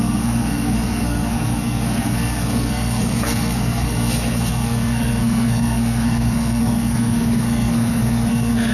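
Steady low hum made of several tones, with a faint tick or two partway through.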